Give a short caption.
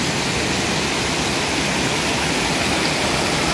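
Mountain stream rushing over boulders and small cascades, a steady rush of water.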